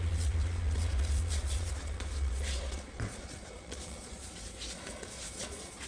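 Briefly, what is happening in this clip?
Hands rolling a soft ball of bread dough between the palms on a floured countertop: faint soft rubbing and light patting.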